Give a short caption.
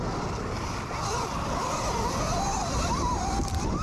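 Electric motocross bike's motor whining, its pitch rising and falling again and again with the throttle, over a steady rush of wind and rumble.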